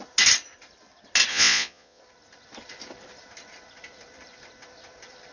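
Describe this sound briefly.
Arc welding on steel bars.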